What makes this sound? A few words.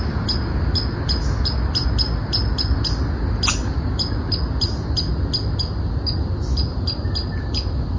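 animal call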